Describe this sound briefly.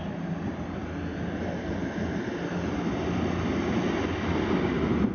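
SA109 diesel railbus pulling out and passing close by, its engine running and growing louder as it nears.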